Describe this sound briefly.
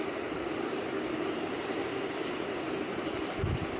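Graphite pencil shading on drawing paper: a soft, steady scratching.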